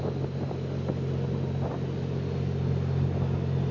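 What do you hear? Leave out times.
Twilight Express Mizukaze diesel-electric hybrid train running, heard from its observation deck: a steady low engine drone with rail rumble underneath.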